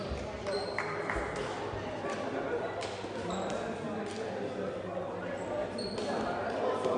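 Voices echoing in a large sports hall. Over them come scattered sharp knocks and thuds, and a few brief high squeaks.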